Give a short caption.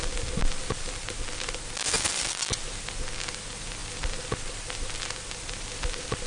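Scattered sharp clicks and knocks at uneven intervals.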